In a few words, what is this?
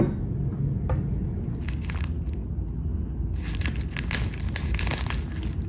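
plastic wrapper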